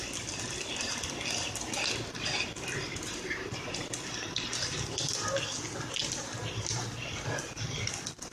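Flour and sliced garlic frying in olive oil in a frying pan: a soft, steady sizzle with scattered sharper crackles as the flour cooks into a roux to thicken the green sauce. The sizzle drops away briefly near the end.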